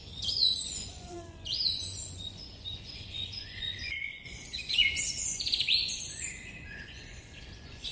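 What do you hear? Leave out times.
A dense chorus of many small songbirds chirping and trilling over one another, without a break.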